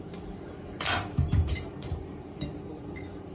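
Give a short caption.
Utensils clinking on a stainless steel tray and a ceramic plate while a mango is cut and its flesh scooped out with a spoon.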